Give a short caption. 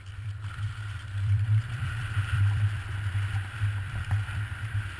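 Skis hissing and scraping over packed snow during a downhill run, with wind rumbling on the action camera's microphone and sharp clicks here and there.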